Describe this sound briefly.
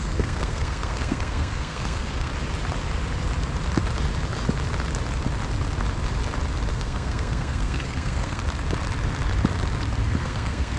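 Steady rain falling on wet paving and grass, with scattered drop ticks and a low rumble underneath.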